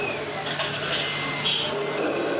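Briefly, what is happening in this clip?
Sound module of a radio-controlled MAN 8x8 tipper truck: simulated diesel engine rising and falling with throttle.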